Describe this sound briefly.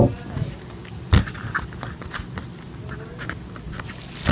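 Sharp knocks and thumps from a phone being handled close to its microphone.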